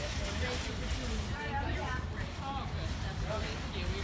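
Indistinct voices of people talking, not close to the microphone, over a steady low outdoor rumble.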